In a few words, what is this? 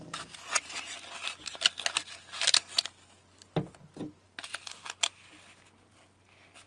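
packaging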